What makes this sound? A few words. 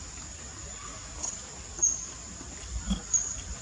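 animal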